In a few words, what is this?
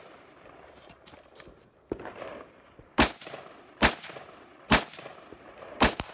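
gunshot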